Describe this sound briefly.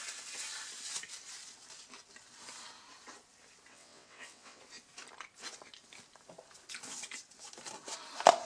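Close-up chewing and biting of a person eating a sandwich.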